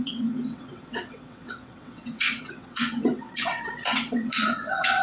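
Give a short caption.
Irregular sharp clicks and crackles of cooked shrimp shells being peeled apart by hand, mixed with chewing.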